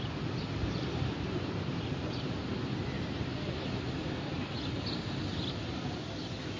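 Steady low outdoor background rumble, with short high bird chirps every second or so.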